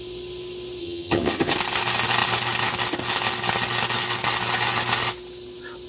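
MIG welder arc crackling steadily for about four seconds as a weld is laid on a mower deck, starting about a second in and cutting off abruptly when the trigger is released.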